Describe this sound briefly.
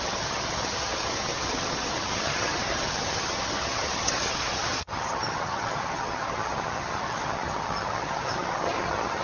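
Outdoor ambience.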